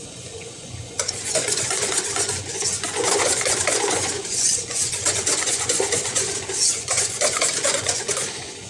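Wire whisk beating hollandaise sauce in a stainless steel bowl to work in the seasoning: rapid clicking and scraping of the whisk against the bowl, starting about half a second in and stopping shortly before the end.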